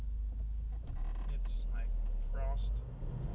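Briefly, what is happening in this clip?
A 2004 Seat Ibiza 1.8 20-valve turbo four-cylinder being driven, heard from inside the cabin: a steady low engine and road rumble.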